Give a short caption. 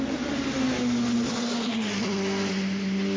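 Renault Laguna BTCC touring car's naturally aspirated 2-litre engine at high revs, racing through a hairpin. The engine note drops and rises in steps several times as the driver brakes, shifts gears and accelerates away.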